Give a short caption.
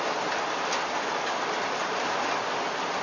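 Steady, heavy-sounding rainfall: a dense even hiss with individual drops ticking here and there.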